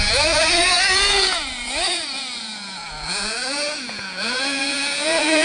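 The twin Kyosho GXR28 nitro engines of a Kyosho Giga Crusher RC monster truck revving up and down as it drives, the pitch rising and falling over and over. It is loudest at the start and again near the end, and fainter in the middle as the truck runs farther off.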